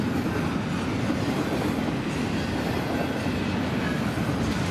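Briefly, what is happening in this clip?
Double-stack intermodal well cars rolling past at speed: a steady rumble with wheel clatter over the rail joints.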